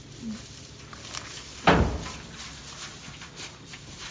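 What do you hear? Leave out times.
Dry straw rustling and crackling as it is stuffed and packed by hand into a small wooden cage.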